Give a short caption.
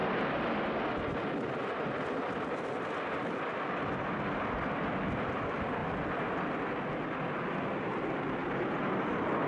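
Jet noise from a Singapore Airlines Airbus A380's four jet engines as the airliner moves along the runway.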